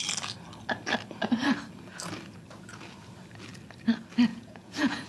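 Tortilla chip being bitten and chewed: a crisp crunch right at the first bite, then several smaller crunches as it is chewed.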